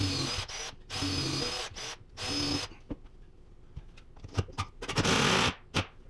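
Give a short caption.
Cordless drill driving screws in two sets of short trigger pulls, four or five quick runs each with a steady high whine. Scattered knocks and clicks of handling in between.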